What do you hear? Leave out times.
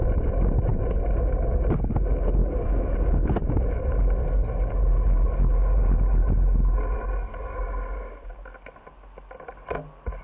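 Loud rumble and rattle picked up by a camera mounted on a moving bicycle, with many sharp clicks from the road surface.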